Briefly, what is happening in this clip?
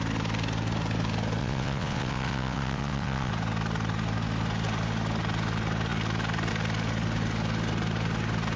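Bell 412 twin-turbine helicopter running on the ground, a loud steady rotor and engine sound.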